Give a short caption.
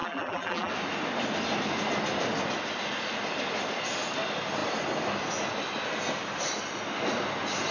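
Double-stack container well cars of a freight train rolling past: a steady rumble of steel wheels on rail, with repeated clicks over rail joints and a few brief high-pitched flange squeals.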